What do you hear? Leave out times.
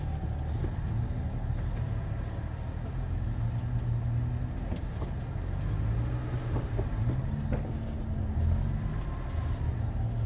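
A 2013 Jeep Wrangler Unlimited Rubicon's 3.6-litre V6 running at low speed while crawling over rocks, its revs rising and falling.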